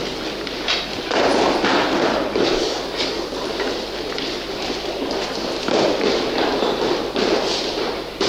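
Footsteps on a hard floor mixed with the rustle of bedding being handled. There is a sharp knock right at the start and another about six seconds in.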